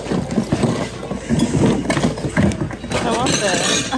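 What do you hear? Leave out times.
Hard plastic toys and housewares knocking and clattering as a gloved hand rummages through a jumbled bin, with other people's voices in the background.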